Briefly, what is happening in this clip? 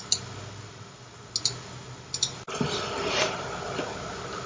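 Three quick double clicks of a computer button.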